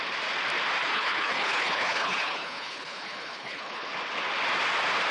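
Surf: a steady rushing noise that eases off about two and a half seconds in and swells back up about four and a half seconds in.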